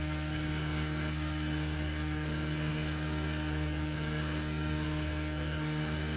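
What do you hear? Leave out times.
Steady electrical hum with a stack of overtones, unchanging throughout.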